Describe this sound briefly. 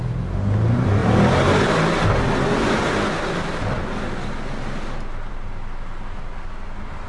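Audi RS6 Avant's twin-turbo V8, tuned to 735 hp, accelerating hard, heard from inside the cabin in a road tunnel.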